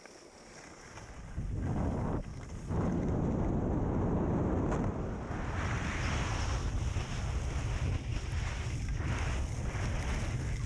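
Wind buffeting the microphone of a skier's camera as the skier picks up speed downhill, mixed with the hiss of skis scraping over firm snow. It is fairly quiet at first and turns loud and rumbling about a second in, staying loud from then on.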